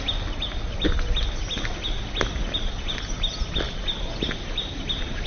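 Steady, rhythmic chirping: short high calls repeating evenly about three times a second. Behind it are a low wind rumble and a few faint clicks.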